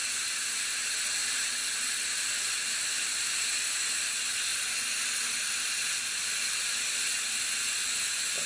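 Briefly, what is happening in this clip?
Dental saliva ejector running in the patient's mouth: a steady high-pitched suction hiss.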